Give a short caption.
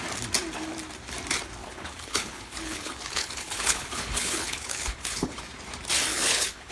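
Gift wrapping paper being torn and crumpled off a boxed present by hand, in irregular rustling rips.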